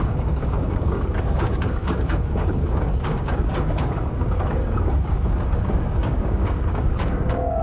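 Keck-Gonnerman steam traction engine running as it moves past close by: a steady low rumble broken by many sharp clicks and knocks. A steady high tone comes in near the end.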